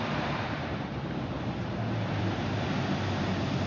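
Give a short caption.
Shanghai maglev train pulling slowly into the station alongside the platform, a steady noise that grows slightly louder as it arrives.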